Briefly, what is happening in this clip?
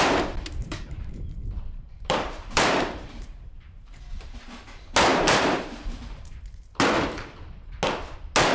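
Gunfire on an outdoor range.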